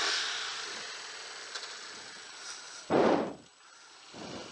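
Motorcycle on the move, its engine under a rush of wind noise on the microphone that swells as it pulls away and then eases. A heavy buffet of wind hits the microphone about three seconds in, and a smaller one about a second later.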